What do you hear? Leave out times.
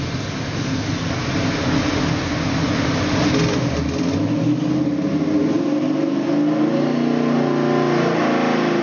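Ford 347 stroker small-block V8, a carbureted 400 hp build, running a dyno sweep pull on an engine dynamometer. Its pitch climbs steadily up the rev range to nearly 6,000 rpm.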